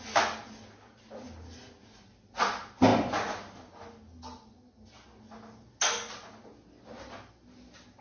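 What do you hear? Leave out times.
Aluminium folding ladder being handled, extended and set against a wall: a series of metal clanks and knocks.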